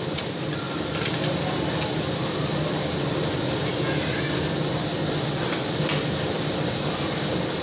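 Steady mechanical hum of workshop machinery, with a few sharp clicks and taps from handling tools and wooden lantern parts; the loudest snap comes about six seconds in.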